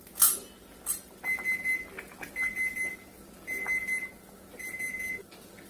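Timer beeping four times, steady high beeps about a second apart, signalling the end of the four-minute boil for the corn. Just before, two sharp clacks as the stainless pot lid is handled.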